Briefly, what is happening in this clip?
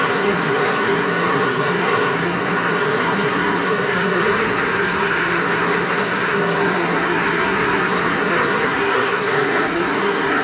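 Small boat's motor running steadily while under way.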